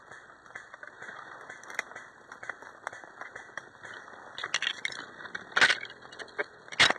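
Footsteps crunching through dry fallen leaves and twigs, with small rattles and clicks of carried gear. Two louder sharp cracks come about five and a half and seven seconds in.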